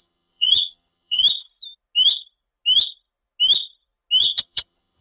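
Common redstart calling: a short whistled note repeated steadily about every three quarters of a second, with a few sharp ticks in between.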